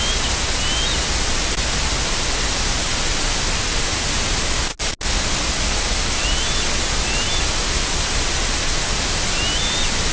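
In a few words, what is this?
microphone hiss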